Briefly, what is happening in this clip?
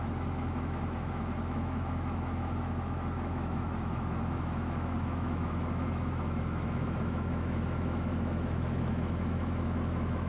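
Ford C-Series garbage truck engine idling steadily, heard from inside the cab as a constant low hum with no revving.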